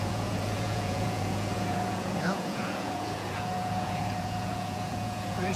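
Steady low machine hum with a thin, steady whine over it, and faint voices in the background.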